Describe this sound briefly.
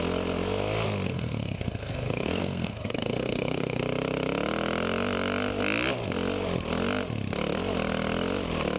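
KTM 450 dirt bike's single-cylinder four-stroke engine running under constantly changing throttle, its pitch rising and falling again and again as the bike rides a rough trail. Short knocks and clatter from the bike bouncing over the ground are mixed in, all heard from the bike's rear fender.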